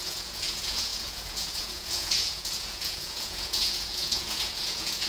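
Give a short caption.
Steady rainfall, a constant hiss with many individual drops ticking close to the microphone.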